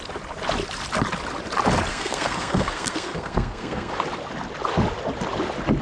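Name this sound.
kayak paddle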